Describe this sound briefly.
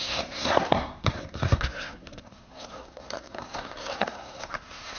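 Cardboard retail box and its packaging being handled and opened by hand: an irregular run of rustles, scrapes, crinkles and sharp taps as the box, inner tray and paper inserts are moved about.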